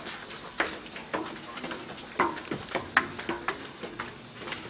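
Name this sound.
footsteps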